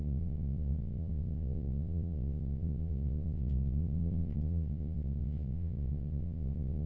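2009 Honda Civic Si (FG2) with its 2.0-litre K20 four-cylinder running at idle, a steady low drone heard inside the cabin. The engine breathes through a custom intake and a 3-inch exhaust with resonator and muffler.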